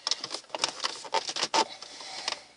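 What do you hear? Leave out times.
Light clicks and creaks of plastic dashboard trim being pressed down by hand.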